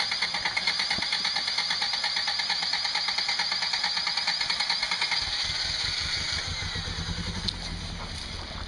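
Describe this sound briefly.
Off-road pickup's small four-cylinder engine working on a rock ledge, with gravel crackling under the tyres.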